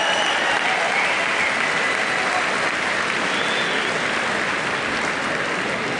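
Large arena crowd applauding, easing off slightly toward the end.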